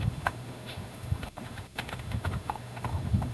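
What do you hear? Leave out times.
Typing on a computer keyboard.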